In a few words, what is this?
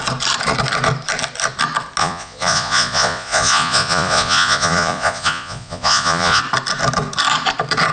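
chisel scraping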